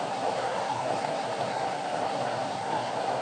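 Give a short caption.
Steady background hiss with a faint, even hum underneath; no sudden sounds.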